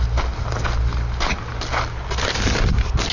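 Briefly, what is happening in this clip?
Camping gear being handled and unloaded: scattered knocks, thumps and rustling, with footsteps.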